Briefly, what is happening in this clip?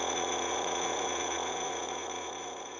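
Veco .21 two-stroke nitro engine of an RC buggy running steadily at idle with a high, even exhaust note.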